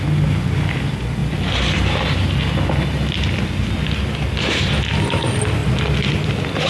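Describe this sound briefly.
Dry yellow soil powder and gym chalk crumbling and crunching softly as bare hands squeeze and drop handfuls, in a few separate surges.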